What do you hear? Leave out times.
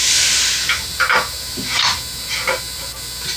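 Plastic toilet fill-valve locknut being tightened with pliers under the tank: an irregular run of small clicks and creaks from the plastic threads and the pliers.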